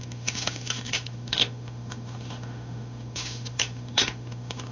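Red cardstock and double-sided tape being handled while the tape is applied along a paper fold: a string of short, crisp paper clicks and crackles at irregular moments.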